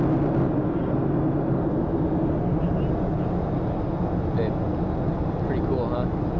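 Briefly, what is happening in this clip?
Loud, steady jet airliner cabin noise, with a low hum from the engines under it, heard from inside the cabin.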